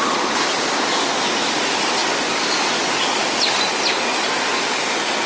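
Steady outdoor background noise with a few brief high bird chirps, two of them close together about three and a half seconds in.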